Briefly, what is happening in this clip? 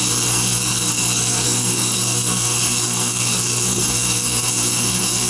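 A boosted recording of a steady noise played back through a laptop's add-on speaker: an unchanging low hum with several steady tones over a hiss. It is the noise said to come into the house from the neighbours' side.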